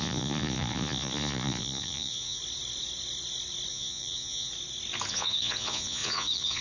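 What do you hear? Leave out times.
Steady high chirring of crickets throughout, with scattered small clicks and rattles of handling.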